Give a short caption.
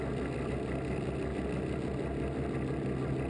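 Twin small engines of a Lazair III ultralight running steadily at low power while the aircraft taxis on the ground.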